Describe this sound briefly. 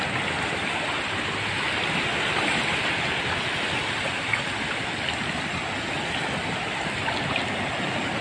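Sea waves breaking and washing up a beach.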